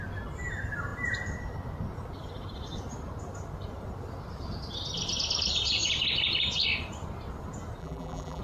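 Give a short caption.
Birds chirping.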